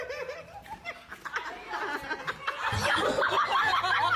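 Off-camera person laughing in quick, bouncing bursts of snickering that grow louder and more continuous about three seconds in. A low steady hum joins underneath at about the same time.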